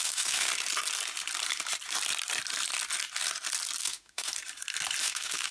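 Thin white tissue paper crinkling and rustling as hands unwrap a roll of decorative tape from it, with brief pauses about half a second and about four seconds in.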